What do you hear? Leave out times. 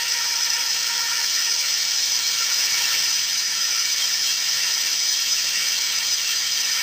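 CO2 fire extinguisher discharging through its horn into a sand-filled pipe: a short burst.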